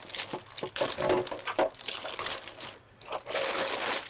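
Clear plastic bag crinkling and rustling in irregular bursts as a large plastic RC truck body shell is pulled out of it.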